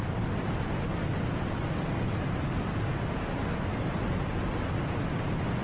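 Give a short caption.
Holy Linn waterfall pouring into its pool, a steady rushing of water.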